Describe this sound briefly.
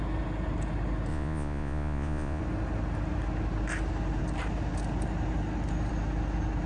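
Steady low rumble and hum of a running transit vehicle, with a few sharp clicks.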